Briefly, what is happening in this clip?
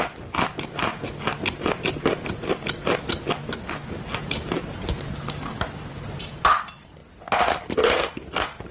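Close-up chewing and crunching of chunks of chalk.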